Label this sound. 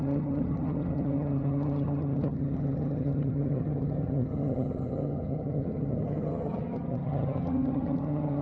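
motorcycle engine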